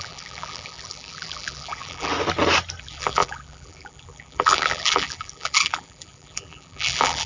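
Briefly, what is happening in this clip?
Water sloshing and splashing as a bamboo lift net is raised out of muddy water.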